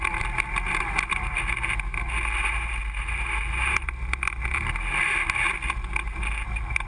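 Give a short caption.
ATV engine running steadily under way on a rough dirt trail, heard close up from a camera mounted on the machine, with occasional knocks as it rides over bumps.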